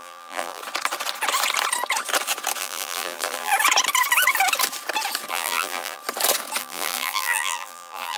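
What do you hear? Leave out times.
Plastic courier package being handled and cut open with scissors: continuous crinkling and rustling of plastic with many small irregular clicks.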